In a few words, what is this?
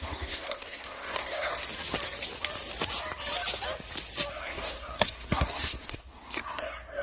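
dog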